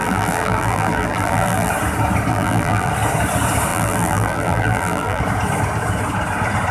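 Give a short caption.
Combine harvester running as it cuts and threshes wheat: a steady engine drone with the rush of its threshing machinery.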